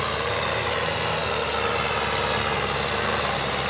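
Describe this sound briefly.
Kubota M6040SU tractor's diesel engine running steadily as the tractor drives through deep paddy mud.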